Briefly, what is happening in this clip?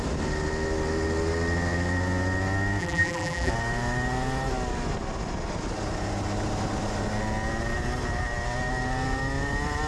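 Rotax Max 125 cc two-stroke kart engine heard onboard at racing speed, its revs climbing and dropping several times.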